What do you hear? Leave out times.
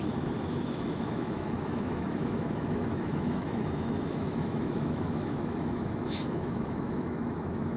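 Steady low rumble of a car cruising on a highway, heard from inside the cabin: tyre and engine noise at a constant speed.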